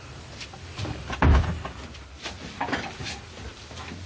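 A single heavy thump about one and a half seconds in, like a door or hatch knocking shut, followed by a few lighter knocks and handling rustle, over a low steady hum.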